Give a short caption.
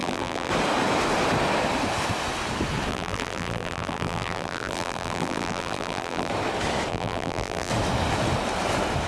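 Small sea waves breaking and washing up and back over a pebble beach, coming in repeated surges, with wind buffeting the microphone.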